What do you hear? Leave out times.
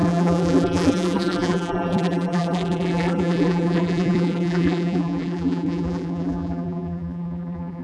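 Engines of several small historic single-seater racing cars running at speed on a circuit, the engine note shifting in pitch as they pass and accelerate.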